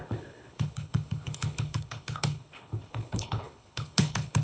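Sponge dauber tapping white ink onto embossed cardstock and the ink pad in quick, light, faint dabs, about five a second, pausing briefly near the middle.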